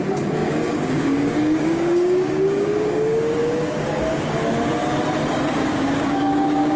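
Siemens VAL 208 rubber-tyred automatic metro train pulling away from a station, its traction drive whining and rising steadily in pitch as it accelerates, with a second rising tone joining about a second in, over the running noise of the car.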